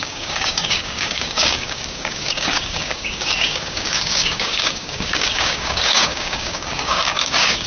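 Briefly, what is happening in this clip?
Stiff Arenga palm leaves and leaf strips rustling and crackling as they are woven into a mat, in irregular sharp crackles, two of them louder.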